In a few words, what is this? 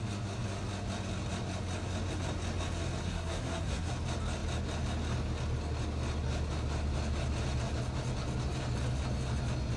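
car engine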